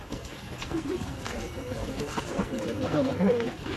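Several people talking while walking, with footsteps on a wet dirt path.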